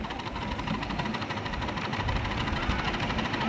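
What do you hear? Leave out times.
10¼-inch gauge live-steam model of an LB&SCR Stroudley Terrier 0-6-0T tank locomotive chuffing in a fast, even beat as it runs, growing louder as it draws near.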